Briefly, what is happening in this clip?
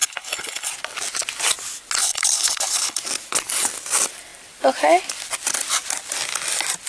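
Scratching and rustling of drawing or writing on paper, with many sharp clicks and taps and a few longer scratchy strokes. A child's voice gives three short hums.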